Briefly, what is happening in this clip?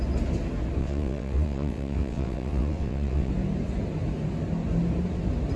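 Steady rumble of a TTC Flexity Outlook low-floor streetcar running along its tracks, heard from inside the passenger cabin.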